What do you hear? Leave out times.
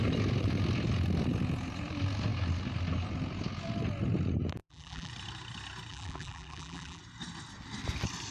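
Diesel tractor engine hauling a trolley loaded with soil along a dirt track.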